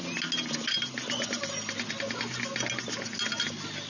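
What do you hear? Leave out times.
Small brush scrubbing the inside of a scooter's metal CVT cover to clean off grime, in quick runs of rapid scraping, clicking strokes.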